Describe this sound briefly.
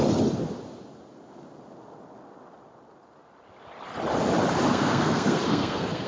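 Sea waves breaking on a pebble beach and against a concrete pier footing.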